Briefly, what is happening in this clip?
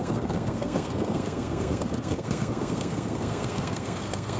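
Motorcycle engine running while riding, with wind and road noise on the microphone. A thin high whine drifts up and down in pitch as the speed changes.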